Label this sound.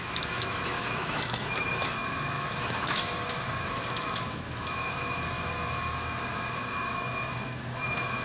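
machinery hum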